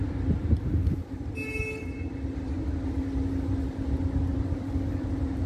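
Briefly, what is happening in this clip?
SM42 diesel-electric locomotive's engine running steadily as it moves off slowly with its train, slowly growing louder.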